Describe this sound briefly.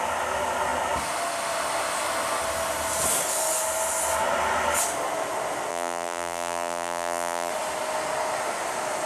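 Dyson vacuum running through its hose.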